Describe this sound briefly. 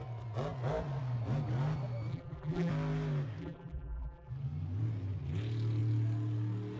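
Illuminator monster truck's engine revving hard and falling back over and over during a freestyle run, with several sharp bangs along the way.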